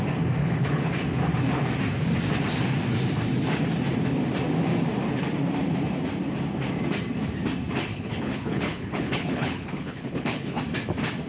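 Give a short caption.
On board a Sri Lanka Railways class S12 diesel multiple unit running along the line: steady loud running noise from engine and track, with wheels clicking over rail joints.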